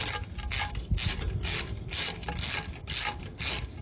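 A hand socket ratchet on a long extension clicking in quick, even strokes, about three a second, as an oil pan bolt is backed out.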